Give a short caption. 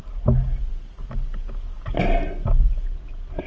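Roller speargun fired underwater.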